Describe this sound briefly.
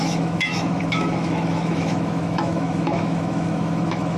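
A spoon stirring rice and water in a cooking pot, knocking against the pot now and then, over a steady low hum.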